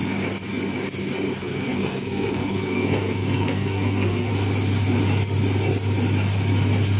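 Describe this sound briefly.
Automatic packaging machine for wooden ice cream spoons running continuously: a steady low motor hum under a dense, even mechanical clatter from its feeder conveyor and wrapping mechanism.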